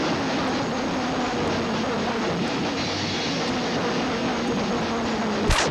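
A steady, loud wall of distorted noise with a few held tones and no drumbeat: electric guitar and bass amplifiers droning and feeding back between songs. A sharp glitch from the camcorder tape cuts in at the start and again about five and a half seconds in.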